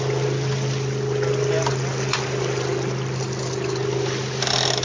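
Wind and water rushing past the hull of a Melges 24 sailboat under sail, over a steady low hum. A single sharp click comes a little past two seconds in, and a brief rustle comes near the end.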